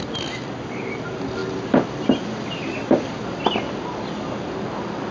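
Four sharp taps or knocks about two to three and a half seconds in, over a steady background hiss with faint, scattered high chirps.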